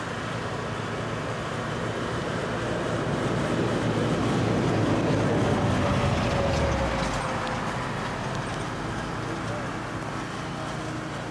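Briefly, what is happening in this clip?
Steady outdoor traffic hum with a vehicle passing nearby.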